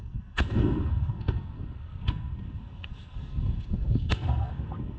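Aerial firework shells bursting: a loud bang about half a second in and another sharp one about four seconds in, with a few smaller cracks between, over a steady low rumble.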